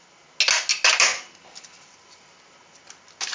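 Case pocketknife slicing open a foil-laminate MRE snack bread pouch: a sharp, crackly burst of cutting and crinkling about half a second in, a few light ticks, then more crinkling near the end.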